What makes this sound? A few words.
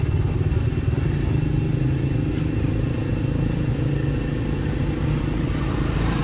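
vehicle engine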